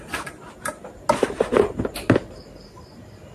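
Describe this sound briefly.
Rolls of wallpaper being shifted and pushed into a holder made from a cardboard box.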